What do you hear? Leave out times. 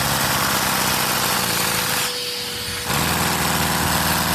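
LEGO inline-four vacuum engine running on suction from a vacuum cleaner hose, the vacuum's motor noise mixed with the engine's own running.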